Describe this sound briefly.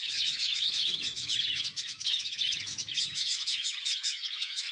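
Flock of budgerigars chattering and chirping continuously, a dense overlapping warble of fast, high-pitched chirps from many birds.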